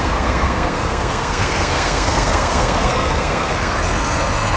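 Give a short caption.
Steady city street traffic: car engines running and tyres rolling on the road as cars drive past close by.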